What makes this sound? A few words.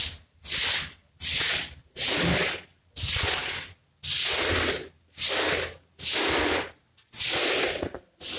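breathing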